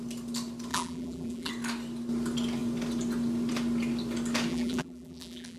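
Tanghulu being eaten: the hard, glassy sugar shell on candied fruit cracking and crunching between the teeth in a quick run of sharp crackles, over a steady low hum. The crackling stops about four and a half seconds in.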